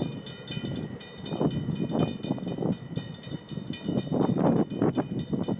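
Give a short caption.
Railroad grade-crossing bell ringing steadily as a train of vintage passenger coaches rolls past, its wheels knocking irregularly over the rail joints.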